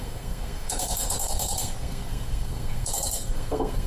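Computer mouse scroll wheel being rolled, its notches ticking in quick even runs. There are about ten ticks about a second in and a shorter run of a few ticks about three seconds in.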